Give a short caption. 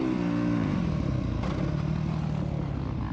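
Motocross dirt bike engine running hard on the track. The revs swoop down and back up several times as the throttle is chopped and reopened over jumps and corners.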